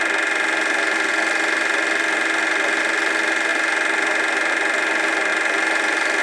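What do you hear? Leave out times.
Super 8 film projector running: a steady mechanical whirr with a constant high-pitched hum, unchanging throughout.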